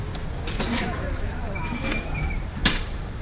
Zhongzheng Rd., Xuejia Dist., Tainan City - Traditional market block
In the market block, Fishmonger, Traditional market block, Traffic sound
Xuejia District, Tainan City, Taiwan, 15 May 2019, 08:32